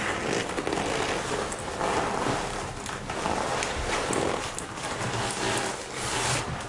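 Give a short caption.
Black leather jacket squeezed, crumpled and rubbed by hand: a continuous crinkling, creaking rustle full of fine crackles.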